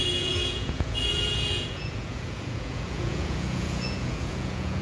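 Road traffic rumbling steadily, with two steady high-pitched tones of about a second each near the start.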